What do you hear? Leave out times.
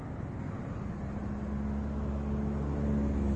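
Steady wind and traffic noise on the microphone.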